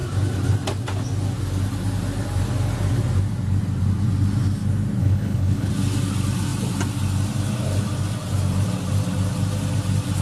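1986 Chevrolet Monte Carlo SS's fuel-injected V8 idling steadily. The sound turns brighter about halfway through as the hood is raised, with a couple of light clicks.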